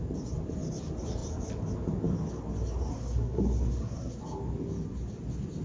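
Marker pen writing on a whiteboard: faint, short scratching strokes coming in irregular bursts as a line of handwriting is written out.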